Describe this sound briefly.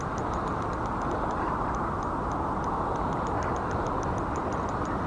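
Steady rush of flowing river water.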